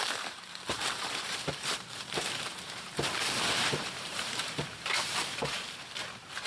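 Crunching and rustling of dry banana leaves and undergrowth as someone steps through and handles the plants, with several sharp snaps scattered through it.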